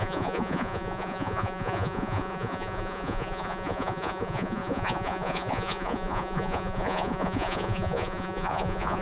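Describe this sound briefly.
Small waves of a calm sea lapping at the shore: a steady wash with many brief little splashes at irregular intervals.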